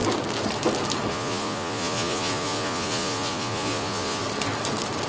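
Chicken wings sizzling on a flat-top griddle: a steady crackling hiss with many fine pops.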